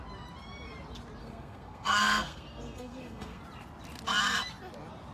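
Domestic goose giving two loud honks, about two seconds apart.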